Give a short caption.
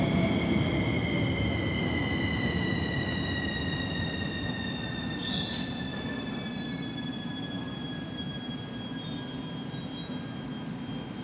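CAF metro train pulling into the station and slowing to a stop. Its wheel rumble fades and its electric drive gives several whines that fall steadily in pitch.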